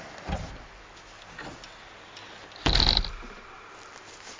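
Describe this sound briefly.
Latches, hatch and tailgate of a pickup truck's wedge camper topper being worked by hand: a string of clicks, clunks and rattles.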